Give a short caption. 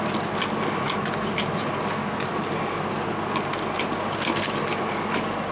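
A person chewing fried chicken cartilage, with scattered small crunches and clicks over a faint steady hum.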